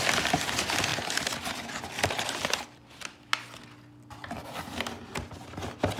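Crumpled brown packing paper crinkling and rustling as it is handled in a cardboard shipping box, dying down about two and a half seconds in. Then lighter rustles and a few sharp knocks from the box and its contents being handled.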